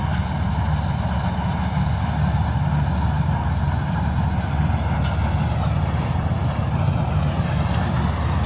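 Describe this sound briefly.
Tracked combine harvester running steadily under load as it cuts and threshes ripe rice: a continuous low engine drone.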